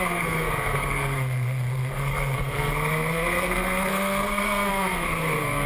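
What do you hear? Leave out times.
IAME X30 125cc single-cylinder two-stroke kart engine under load through a lap, heard onboard the kart. Its pitch climbs along the straights and drops into the corners.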